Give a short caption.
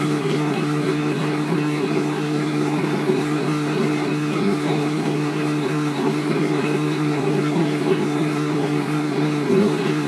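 Steady electrical hum from running aquarium equipment, one unchanging buzz with many even overtones.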